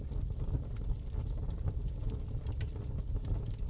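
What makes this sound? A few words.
bonfire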